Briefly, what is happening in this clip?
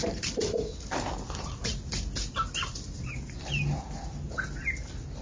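A flock of young chickens and a rooster clucking.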